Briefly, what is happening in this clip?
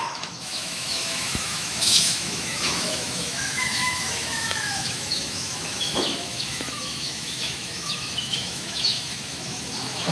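Handheld pump pressure sprayer.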